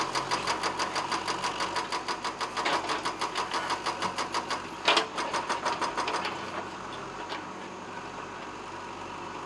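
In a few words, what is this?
backhoe loader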